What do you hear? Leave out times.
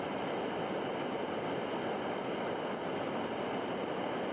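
Steady rushing of fast-flowing stream water, an even noise with no breaks or changes.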